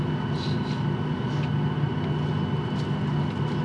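Steady drone of a jet airliner's engines at low power, heard from inside the cabin, with a thin high whine held on one pitch above it.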